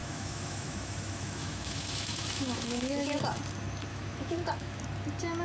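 Beaten egg sizzling in a hot rectangular tamagoyaki pan as the omelette layer cooks, the hiss strongest about one and a half to two and a half seconds in. A short voice sound rises about two and a half seconds in, followed by a single sharp knock.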